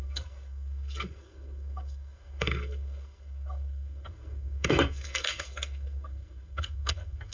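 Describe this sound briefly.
Hand tools and small metal parts being handled during a power-tool repair.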